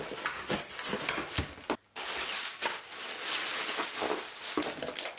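Packaging being handled and opened, with crinkling and rustling full of sharp clicks and knocks. It breaks off briefly about two seconds in.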